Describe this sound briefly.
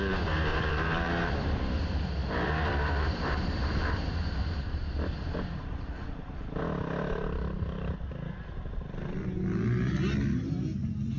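Motocross bike engine heard onboard while riding a dirt track.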